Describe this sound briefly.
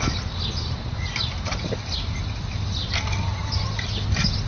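Hand-pushed wheel hoe with star-tine wheels being walked through dry, stony soil between crop rows, giving irregular clicks and rattles as the tines and blade bite the ground and strike stones, over a steady low rumble.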